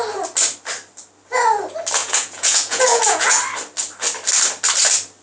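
Baby's high-pitched vocalizing: a few gliding squealy coos, then a run of quick breathy laughs, about four a second, in the second half.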